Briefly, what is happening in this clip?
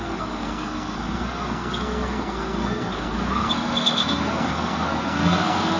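Diesel engine of a Caterpillar 950F wheel loader working, its revs rising and falling as it scoops and lifts.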